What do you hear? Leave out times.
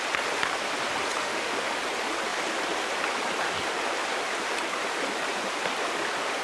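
River water running over stones, a steady, even rush.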